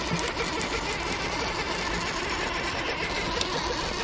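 Radio-controlled 6x6 rock crawler's electric motor and gear drive whining steadily as it crawls over rock, with a few light clicks from the truck on the stone.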